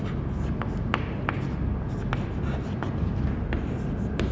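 Chalk writing on a blackboard: scratching strokes with irregular sharp taps as words are written out.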